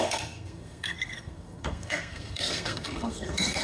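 Steel ladle clinking and scraping against the inside of a pressure cooker pot while scooping cooked chickpeas, in irregular strokes about a second apart, with a sharp metal clank at the very start.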